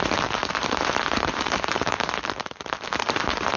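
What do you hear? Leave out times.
Rain falling, a dense patter of many small drops.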